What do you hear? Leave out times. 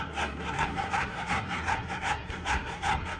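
A carrot grated on the fine side of a stainless-steel box grater that stands on a wooden cutting board.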